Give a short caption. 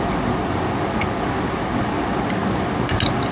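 Sharp little clicks and taps of a phone circuit board being handled against a metal repair plate.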